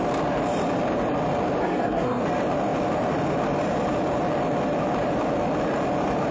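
Steady running noise of a copper-plated welding wire line: an electric-motor, belt-driven take-up spooler winding copper-plated steel wire onto a spool, with a constant faint hum under the din.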